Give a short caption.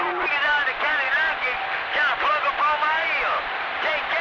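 CB radio receiver with crowded, garbled radio chatter: several voices talking over one another through the static, with steady heterodyne whistles that come and go, typical of long-distance skip.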